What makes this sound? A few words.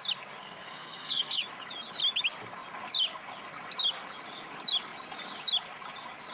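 white-eye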